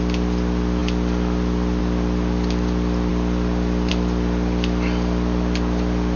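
Small scissors snipping quarter-inch EVA craft foam, giving faint single clicks every second or so as a tooth's edge is rounded off. A steady electrical hum sits underneath.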